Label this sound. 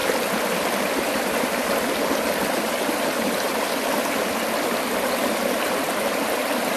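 running water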